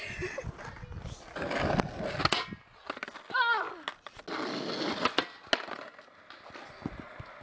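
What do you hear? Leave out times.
Skateboard wheels rolling over rough asphalt, broken by a series of sharp clacks as the board's deck and tail strike the ground during trick attempts.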